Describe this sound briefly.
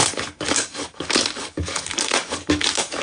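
Thick orange slime pressed and squeezed by hand, trapped air crackling and popping in quick runs.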